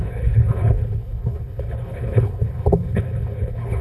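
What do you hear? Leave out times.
Wind rushing over the camera microphone in paragliding flight: a steady low rumble with scattered small knocks.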